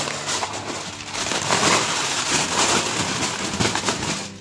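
Aluminium foil crinkling and crackling as it is peeled off the rim of a bowl and lifted away, easing off near the end.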